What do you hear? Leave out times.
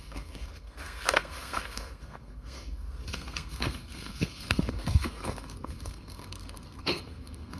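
Rolled paper sticker sheets and a paper gift bag rustling and crinkling as they are handled and packed, with a few sharper knocks and bumps spread through.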